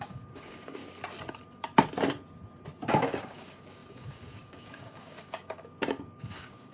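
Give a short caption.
Cardboard box opened and the plastic parts of a humidifier handled: scattered clicks and knocks of the plastic tank, lid and base being set down on a wooden table.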